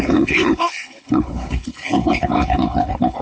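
Pig grunting in a quick, rapid run of short grunts, with a brief break about half a second in before the grunting resumes.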